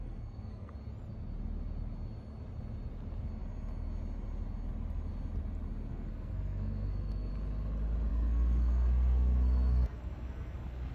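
INEOS Grenadier 4x4's engine running as it crawls up a rocky dirt trail, growing louder as it approaches with its note rising slightly over several seconds, then cutting off abruptly about nine and a half seconds in.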